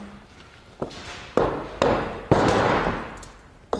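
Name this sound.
pick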